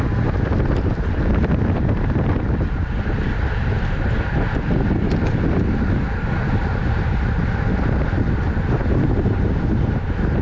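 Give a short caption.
Steady wind rushing over an onboard camera's microphone on a racing road bicycle, with road and tyre noise underneath.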